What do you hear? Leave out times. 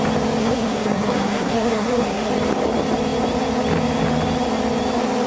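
3DR Solo quadcopter's electric motors and propellers droning steadily, heard from its onboard camera.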